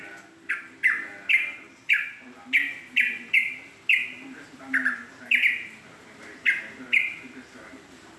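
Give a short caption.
Yellow-vented bulbul (trucukan) calling in a cage.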